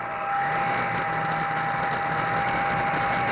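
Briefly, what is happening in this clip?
HobbyZone Super Cub RC plane's electric motor and propeller whining at one steady pitch, with air rushing over the underwing camera.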